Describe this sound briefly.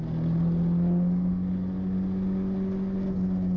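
MGB's four-cylinder engine heard from the open cockpit with wind buffeting the microphone.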